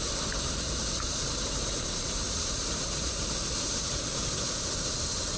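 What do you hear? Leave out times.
Steady, high-pitched chorus of summer insects droning over the stream.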